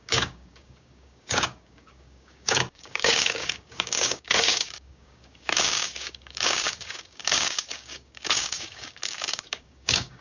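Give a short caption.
Hands squeezing and pressing slime, giving a run of short crackling pops and squelches at an irregular pace. A soft white slime comes first.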